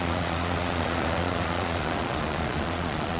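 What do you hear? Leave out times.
Gentle ocean surf: small waves breaking and washing up over a flat sand beach, a steady rushing noise that swells a little now and then.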